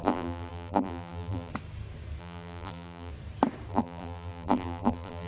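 Heavy curved butcher's cleaver chopping goat meat and bone on a wooden block: about eight sharp chops at uneven intervals, some in quick pairs, over a low steady rumble.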